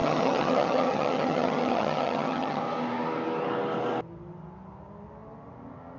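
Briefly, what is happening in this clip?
2014 Mercedes Formula One car's turbocharged V6 engine running at high revs.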